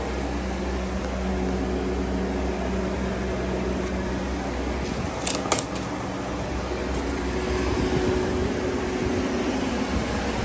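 Steady drone of running machinery with a strong low hum. The hum weakens about halfway through, and two sharp clicks come close together around five and a half seconds in.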